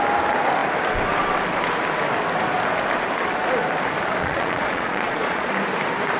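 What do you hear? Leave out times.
Large audience applauding steadily, with scattered cheering voices over the clapping.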